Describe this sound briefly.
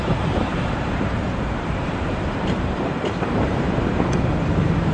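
A diesel train rumbling by: a low steady drone that swells and fades, with scattered sharp clicks.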